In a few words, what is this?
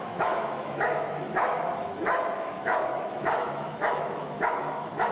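dog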